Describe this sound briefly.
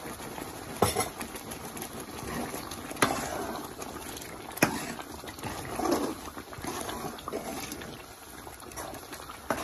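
Spoon stirring pickle into frying yogurt masala in a cooking pot, knocking and scraping against the pot with scattered sharp clinks over a soft sizzle.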